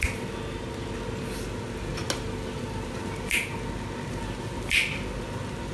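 Three crisp finger snaps: one just after the start, then two more about three seconds later, a second and a half apart.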